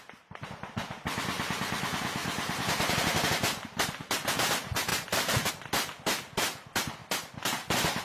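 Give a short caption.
Loud automatic rifle fire in a jungle firefight: rapid overlapping shots in long bursts.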